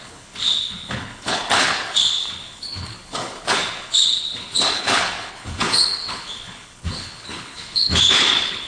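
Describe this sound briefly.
Squash rally.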